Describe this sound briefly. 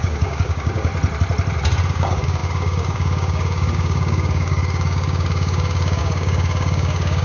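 Brand-new Honda GX270 single-cylinder four-stroke petrol engine running.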